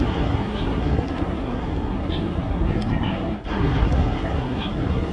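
Wind buffeting the microphone and road noise of a moving bicycle, a loud, steady rumble, with a few short high chirps now and then.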